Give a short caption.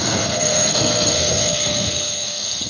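90mm electric ducted fan of a model jet run up to full power for takeoff: a loud rushing roar with a steady high whine that starts right away.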